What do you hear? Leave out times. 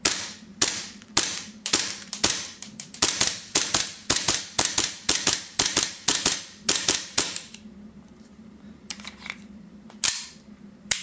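WE P226 full-metal gas blowback airsoft pistol firing, each shot a sharp crack with the slide cycling. Three single shots.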